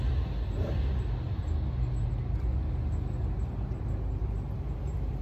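A car engine running steadily at idle, an even low rumble with no revving.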